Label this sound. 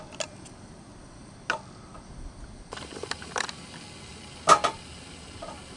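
coffee grinder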